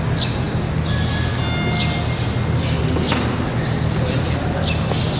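Small birds chirping over and over, each chirp a quick downward sweep, with a few brief whistled notes, over a steady low hum.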